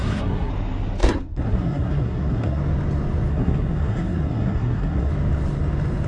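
Scania 730 V8 diesel truck engine idling with a steady low rumble and hum. A single sharp knock comes just under one and a half seconds in.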